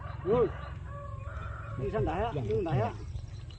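A rooster crowing.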